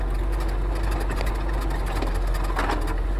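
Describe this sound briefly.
UAZ off-roader driving along an overgrown forest track, its engine running with a steady low rumble, while branches scrape, crackle and snap against the body throughout.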